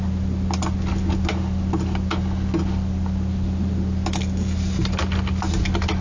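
Scattered, irregular clicks of a computer mouse and keyboard, sparse at first and coming faster in the second half, over a steady low electrical hum.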